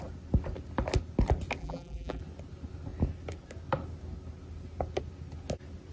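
Spatula scraping and tapping against a glass bowl while scooping thick whipped coffee: scattered soft clicks and knocks at an irregular pace, the loudest pair about one and a half seconds in, over a low steady hum.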